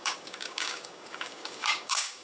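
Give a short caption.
Sharp plastic clicks and snaps as a plastic clock's fold-out hanging hook is swung open and its case handled.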